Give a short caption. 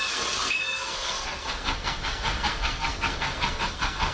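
Norfolk & Western 611 steam locomotive pulling away.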